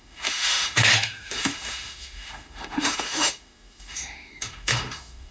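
Dry papads and their plastic bag rustling and crackling as a papad is handled with wooden tongs, with a few sharp knocks, the loudest about half a second in.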